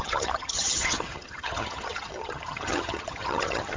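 A spinning reel being cranked in short spells near the start as line is reeled in against a hooked, fighting steelhead, with river water lapping and trickling throughout.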